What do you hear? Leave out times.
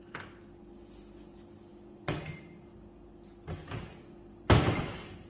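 Scattered sharp knocks and clinks of a metal spoon and crackers against a metal baking tray, about eight in all.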